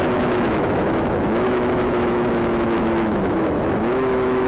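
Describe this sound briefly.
Motorcycle engine running at road speed, its pitch slowly rising as the bike gains speed.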